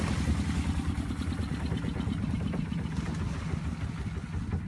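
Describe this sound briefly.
Long-tail boat's engine running under way with a steady low drone.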